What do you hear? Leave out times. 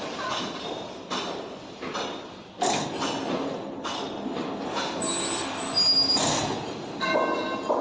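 Electric rebar bending machine running while a bundle of steel TMT bars is bent: a steady mechanical whir with brief high metal squeals and several sharp clanks of steel bars.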